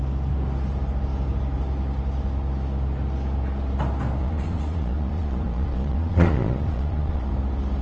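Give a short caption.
A large engine running steadily with a low hum.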